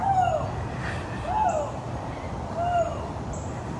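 Canada lynx hooing: four short, soft hoots about a second and a quarter apart, each rising and falling in pitch.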